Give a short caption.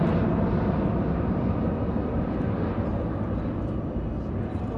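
Jet aircraft engines.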